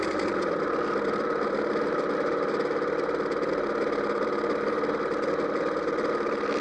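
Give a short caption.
Dirt bike engine running while riding, its pitch falling and climbing with throttle and gear changes a few times, mostly held steady in between.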